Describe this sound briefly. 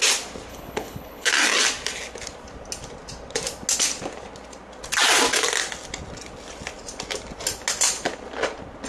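Clear packing tape being pulled off the roll and stuck around a cardboard box.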